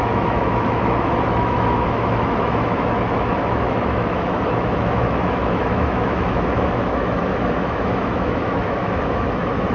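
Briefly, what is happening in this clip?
Running noise inside a Sapporo Municipal Subway 8000-series car: a steady rumble of rubber tyres on the guideway at speed.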